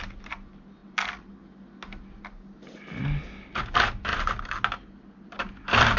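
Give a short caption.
Clear plastic blister tray clicking and crackling as a hand pries a blue plastic effect part out of it: many short sharp clicks.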